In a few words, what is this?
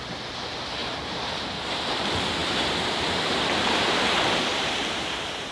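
ocean waves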